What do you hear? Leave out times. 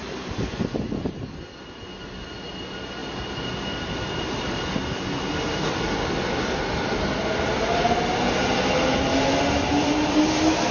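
Subway train pulling away.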